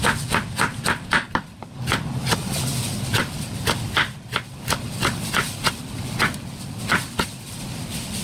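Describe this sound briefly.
Kitchen knife chopping Korean radish into matchsticks on a wooden cutting board.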